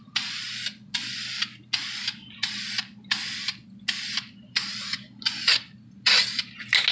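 Aerosol can of Dupli-Color vinyl and fabric coating spraying in short hissing bursts, about two a second, as a light dusting coat goes onto foam. A brief, louder rattle comes near the end.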